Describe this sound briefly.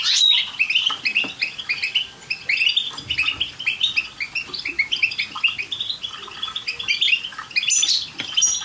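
European goldfinches twittering and chattering in a dense, continuous run of quick high chirps and trills, a group chorus of the kind kept to prompt caged goldfinches to sing.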